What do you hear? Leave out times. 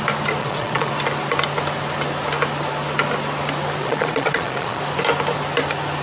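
Irregular light clicks and taps of small parts being handled while a fuel filter and fuel line are fitted back onto a 49cc engine.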